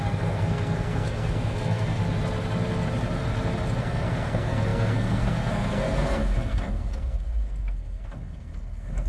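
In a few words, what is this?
truck engine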